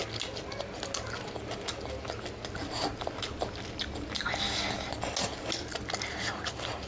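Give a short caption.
Close-miked eating: a fried snack in sauce bitten and chewed, with crisp crunches.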